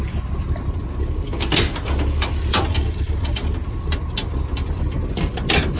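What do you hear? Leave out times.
1984 GMC K3500 brush truck idling with a steady low rumble, while its body compartment latches and metal doors are worked, giving scattered sharp clicks and knocks.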